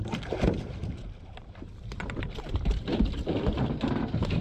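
A gaffed bluefin tuna thrashing and splashing at the side of the boat as it is hauled aboard: a dense run of splashes and knocks.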